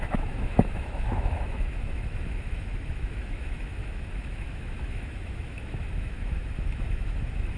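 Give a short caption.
River current rushing and lapping, with a low rumble of wind on the microphone.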